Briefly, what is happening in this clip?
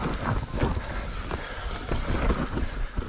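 Mountain bike rattling and knocking over roots and rocks on a trail descent: a rapid, irregular clatter of hits over a low rumble of wind on the microphone.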